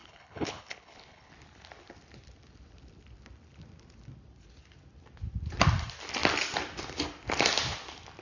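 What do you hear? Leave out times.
Hands squishing and kneading a mound of glossy slime packed with foam beads: wet sticky squishing with many small sharp crackles.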